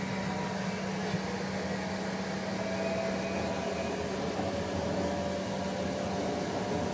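Small computer-style exhaust fans behind a ceiling vent in a Shinkansen train restroom, running with a steady hum over a hiss of moving air.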